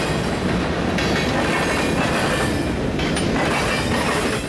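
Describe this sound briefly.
Freight train cars rolling past close by.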